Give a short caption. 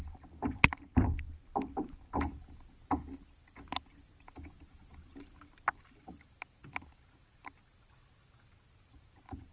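Water slapping and gurgling against a plastic kayak hull at the waterline, in dense, irregular knocks and splashes.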